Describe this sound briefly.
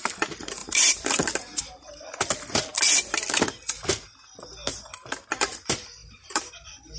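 Stiff clear plastic gift packaging being handled: crinkling and clicking of the plastic.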